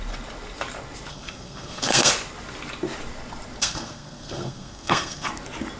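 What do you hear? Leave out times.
Tableware being handled on a wooden table: a ceramic bowl and a wooden spoon giving scattered knocks and clicks.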